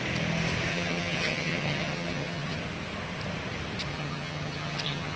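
A low engine hum over steady outdoor background noise, fading out about halfway through, with a few short clicks.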